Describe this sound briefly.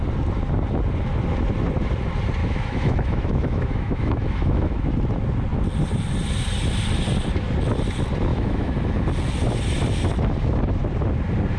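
Wind buffeting a bike-mounted camera's microphone while riding: a loud, steady low rumble.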